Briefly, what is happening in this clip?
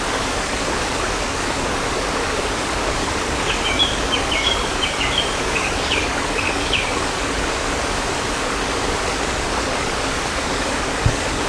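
Steady rushing of a stream and small waterfalls.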